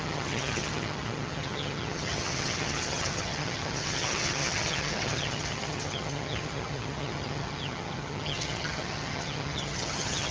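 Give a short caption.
Water washing and lapping in small waves, with many little splashing ticks, over a steady low rumble; gusts of wind hit the microphone now and then.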